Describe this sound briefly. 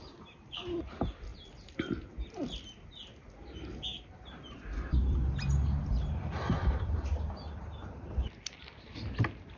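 A metal slotted spoon scoops cooked rice in a large aluminium pot, giving scattered clinks and scrapes against the pot. Birds chirp and a chicken clucks in the background.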